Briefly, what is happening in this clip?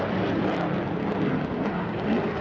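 Jet noise from a Eurofighter Typhoon FGR4's twin Eurojet EJ200 turbofans in afterburner as the fighter climbs away.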